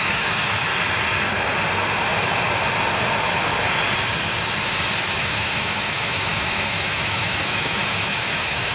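Compressed-air coolant mister on a milling machine spraying mist onto the end mill, a loud steady hiss that comes on abruptly.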